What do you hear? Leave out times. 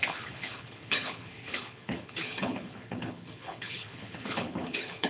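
Metal spatula stirring soft cooked bottle gourd in a metal kadai.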